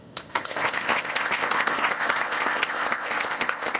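Audience applauding, many people clapping densely, starting suddenly about half a second in after a brief hush.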